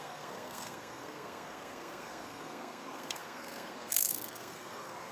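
Steady outdoor background noise, with a faint click about three seconds in and a short, sharp, hissy burst about a second later, as house sparrows hop and peck right at the microphone.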